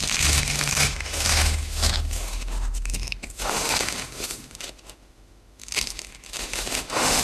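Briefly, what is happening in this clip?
Brittle soap chips and thin soap plates crushed and crumbled between bare hands: irregular crisp crunching and crackling in bursts, with short pauses between squeezes.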